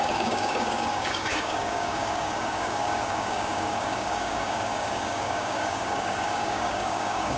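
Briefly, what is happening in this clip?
Milling machine with a roughing end mill cutting a flat on a cast rocker-arm casting.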